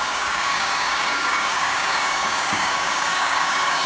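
Electric heat gun blowing steadily, an even rushing hiss of its fan and hot air, held close to thick windshield protection film to heat-shrink it into shape.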